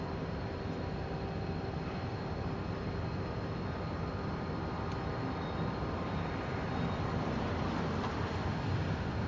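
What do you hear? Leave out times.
Steady low rumble of ship engines and machinery.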